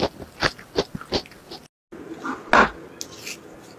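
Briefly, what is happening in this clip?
Biting and chewing a baked coconut tart: a run of short, crisp crunches.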